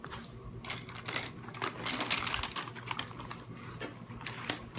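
Pens and pencils clicking and tapping against each other and the tabletop as they are handled and slid into a zippered fabric pencil pouch, in a string of irregular light clicks.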